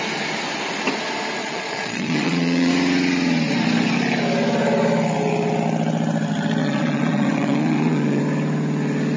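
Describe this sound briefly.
Suzuki Jimny off-roader's engine revving hard in low gear through deep mud.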